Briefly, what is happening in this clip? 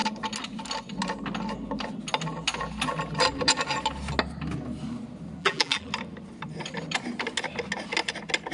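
VW TDI diesel engine idling, with a steady, fast ticking clatter over a low hum.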